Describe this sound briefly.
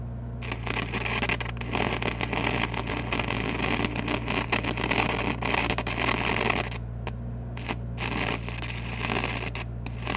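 Stick-welding arc from a 5/32 8010 rod crackling as it tacks slightly magnetized steel pipe, cutting out briefly and restriking a few times. Under it runs the steady drone of the engine-driven SAE 300 welder, whose note rises as the arc strikes.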